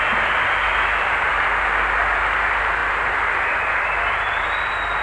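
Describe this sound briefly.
Concert audience applauding, a dense steady clapping that slowly fades, with a low hum underneath.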